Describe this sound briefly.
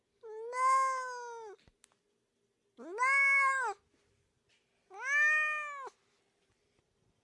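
Cats meowing: three short meows.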